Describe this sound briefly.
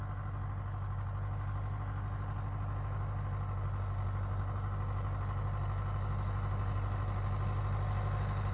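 Belarus tractor's diesel engine running steadily under load while pulling a rotary tiller through the soil, growing steadily louder as it comes closer.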